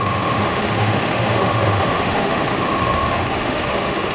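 Singer 31-15 industrial sewing machine, driven by its industrial motor through a V-belt, stitching through cotton fabric at a steady speed: a rapid, even clatter of the needle mechanism with a steady whine.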